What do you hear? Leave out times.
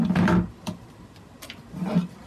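Gloved hands handling a plastic grid mounting board and a sphagnum-moss ball: faint clicks and rubbing.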